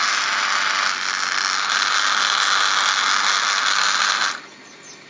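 Small DC hobby motor spinning a plastic air propeller on a homemade airboat, running steadily at full speed and then cutting off abruptly about four seconds in.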